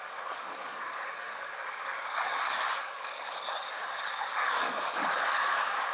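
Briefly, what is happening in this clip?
African bush elephant splashing and sloshing water as it bathes in a waterhole.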